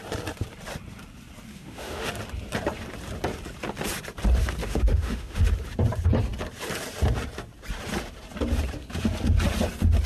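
A woven plastic outdoor mat rustling as it is spread out in a pickup bed, then, from about four seconds in, irregular heavy low thumps and knocks as a person crawls over it on hands and knees on the bed floor.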